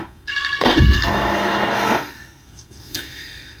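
iPhone ringtone playing as a call comes in. It sounds for about two seconds as a steady run of high tones, then stops.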